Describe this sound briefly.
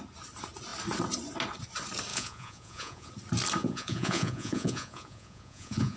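Hands handling a crocheted nylon-yarn bag and the metal clasp of a small bottle pouch hooked onto it: light rustling and small clicks.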